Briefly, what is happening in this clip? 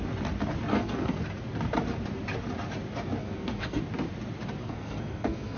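Clear plastic storage tub being handled and turned over while its drilled holes are scraped clean of plastic burrs with scissors: plastic scraping with scattered clicks and knocks.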